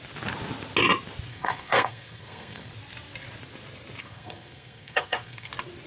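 Tall aluminium beer cans being handled: a few sharp knocks and clinks in the first half as the cans are moved and set down, then small clicks near the end as a fingernail works at a can's pull tab.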